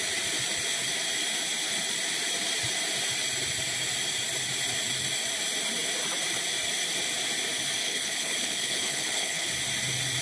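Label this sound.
CNC milling machine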